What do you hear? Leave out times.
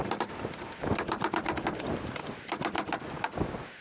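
Pneumatic nailer fastening lap siding boards, sped up: three quick runs of sharp shots.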